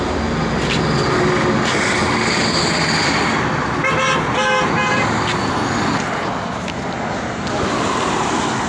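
Highway traffic: a motor vehicle's engine running and passing, then three quick horn toots about four seconds in.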